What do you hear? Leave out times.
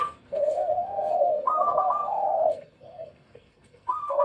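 Several spotted doves cooing, their phrases overlapping almost without pause, with a higher note opening many of the phrases.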